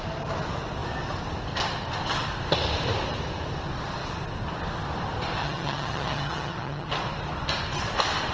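Ice hockey play on a rink: skate blades scraping the ice in short hissing strokes and several sharp clacks of sticks and puck, the sharpest about two and a half seconds in, over a steady low rumble.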